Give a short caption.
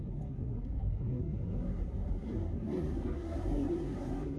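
Supercharged 6.2-litre V8 of a 2018 Chevrolet Camaro ZL1 1LE heard from inside the cabin, accelerating hard.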